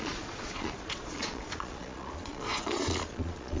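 A person eating ring cereal in milk: a few light clicks of a metal spoon against a ceramic bowl and chewing, with a short louder rustling burst about three seconds in.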